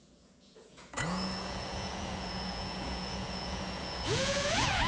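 Brushless motors of an FPV drone spinning with no propellers fitted, because the propellers were forgotten. A steady motor whine starts abruptly about half a second in. About three seconds later it turns louder, its pitch rising and wavering.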